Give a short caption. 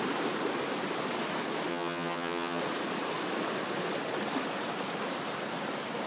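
Small waterfall cascading over rock slabs.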